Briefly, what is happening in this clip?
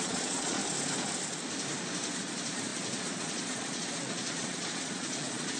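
Sheet-fed offset printing press running, a steady mechanical din with rapid clatter.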